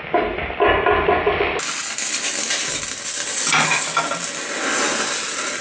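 Safety match heads flaring in quick succession as a chain of matches ignites: a sudden flare, then a run of crackles and fizzing. A steady hiss of burning matches follows, with another sharp flare about three and a half seconds in.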